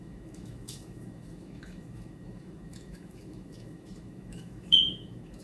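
Eating saucy barbecue chicken wings by hand: small wet, sticky squishing and smacking clicks as the meat is pulled apart and bitten. A short, sharp, high squeak about four and a half seconds in is the loudest sound.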